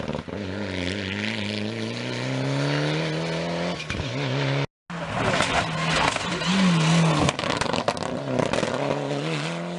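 Mitsubishi Lancer Evolution rally cars accelerating hard past one after another, the engine note climbing steadily through the gears with short dips at the shifts. The sound cuts out for an instant about four and a half seconds in, between the two cars.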